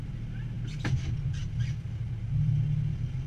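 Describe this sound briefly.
Military truck's diesel engine running at low revs, heard from inside the cab as the truck moves slowly: a steady low drone.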